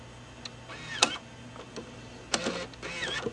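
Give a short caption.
Clicks and a latch from the cassette compartment of an RCA CC413 VHS camcorder being pressed shut on a tape.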